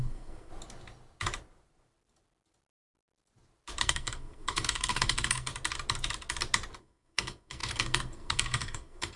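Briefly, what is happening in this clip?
Typing on a computer keyboard: a few scattered keystrokes, a pause.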